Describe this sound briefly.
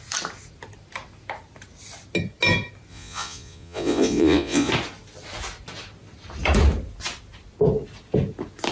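Crockery and food containers being handled on a table: a series of separate knocks, clinks and rustles, with a deeper thud as a heavy ceramic baking dish is set down, and a plastic container lid being pulled off.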